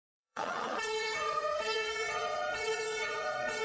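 Amateur wind band playing sustained chords that cut in suddenly about half a second in, with a slow rising pitch glide over the held notes and a falling glide near the end.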